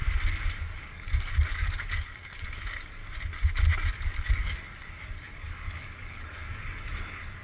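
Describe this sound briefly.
Mountain bike riding fast down a dirt downhill trail, heard from a helmet-mounted camera.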